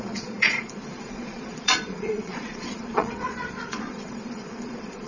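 A few sharp clinks of a metal utensil against cookware, about a second and a half apart with the middle one loudest, over a faint steady hum, while a pat of butter begins to melt on a hot iron tawa.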